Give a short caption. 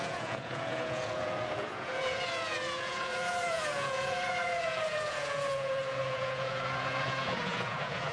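Formula One cars running at high revs, several engine notes overlapping.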